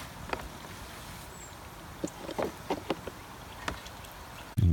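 Wet, freshly rinsed sheep's wool lifted out of a plastic tub of rinse water, with scattered splashes and drips. Near the end, a short, loud low rumble.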